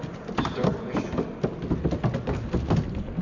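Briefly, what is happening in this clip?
Irregular knocks and thuds of a four-legged robot's feet striking the course, over a low rumbling background.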